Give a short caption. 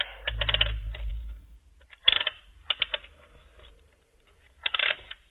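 Irregular plastic clicking and rattling from a wind-up pinwheel fan pen being handled and wound by hand.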